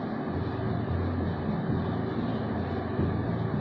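Steady low hum with a faint even hiss of background noise, with no distinct strokes or knocks.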